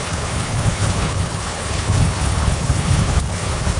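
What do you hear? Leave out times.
Steady rain falling on a wet paved street and roofs, an even hiss, with a low rumble that comes and goes underneath.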